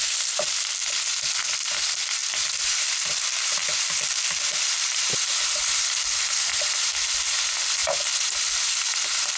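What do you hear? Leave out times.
A few knocks and clinks of cookware being handled.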